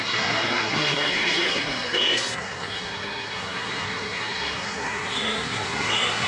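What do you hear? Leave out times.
Busy road traffic: a steady wash of vehicle engine and tyre noise.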